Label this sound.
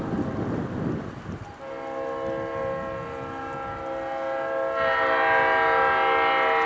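train horn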